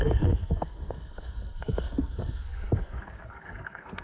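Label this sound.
water splashing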